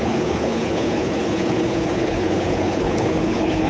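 Steady machinery drone with a constant mid-pitched hum: the background plant noise of an offshore oil and gas installation.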